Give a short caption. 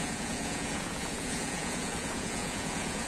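Steady running noise of trains at speed: a continuous rumble of wheels on rail mixed with rushing wind, with no let-up.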